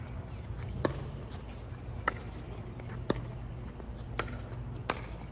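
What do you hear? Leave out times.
Doubles pickleball rally.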